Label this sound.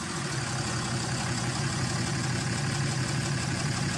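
diesel engine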